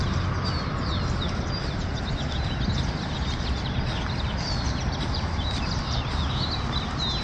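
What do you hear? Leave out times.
Many songbirds chirping and singing, short high calls scattered throughout, over a steady low rumble.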